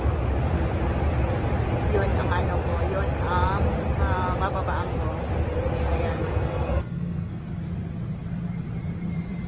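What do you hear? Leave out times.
Toronto subway train heard from inside the car, running loud with rumble and rattle.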